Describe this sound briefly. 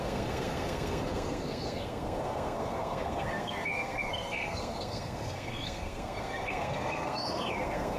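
Rural outdoor ambience: a steady rushing background noise.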